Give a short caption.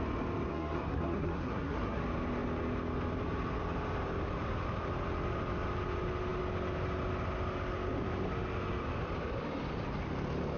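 Single-cylinder 6.5 HP four-stroke Honda GX200 engine of a 200cc rental kart, heard from onboard at full race effort. Its pitch dips through the corners.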